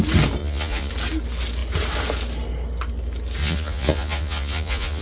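Gloved hands handling and moving salted fish pieces back into a container: irregular rustling and scraping noises, with a few soft knocks, over a steady low hum.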